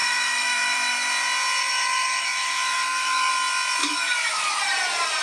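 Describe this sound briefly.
Deckel G1L pantograph engraving machine's spindle running with a steady whine while a 2 mm carbide end mill takes a very shallow pass in steel.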